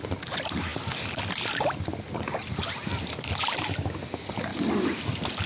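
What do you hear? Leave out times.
Oars of an inflatable rowing boat working the water: blades dipping and dripping, with scattered sharp clicks and knocks.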